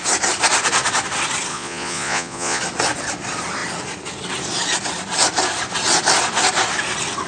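Active 2.0 electric pressure washer spraying a water jet, an uneven scratchy hiss that swells and fades as the stream moves; the machine itself is really not that loud.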